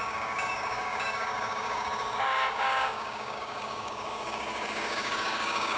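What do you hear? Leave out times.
Diesel locomotive horn.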